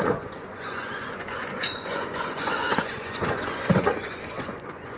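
Radio-controlled scale monster trucks racing, their motors and gear drives whining and rattling, with a few sharp thumps as they land off the jumps, the loudest about three and four seconds in.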